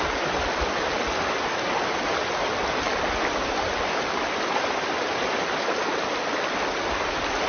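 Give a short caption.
Small creek running steadily, an even rush of flowing water.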